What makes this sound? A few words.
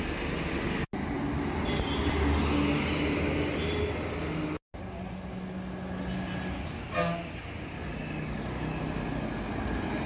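road traffic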